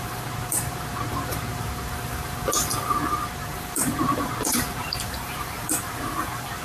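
A few faint, irregularly spaced computer mouse clicks, about six, over near silence.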